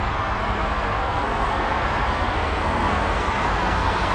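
Steady road traffic noise, with cars passing on the road below and a strong low rumble.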